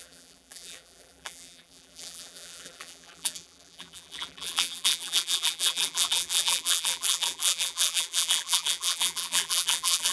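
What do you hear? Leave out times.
Hacksaw cutting through brass plate clamped in a bench vice.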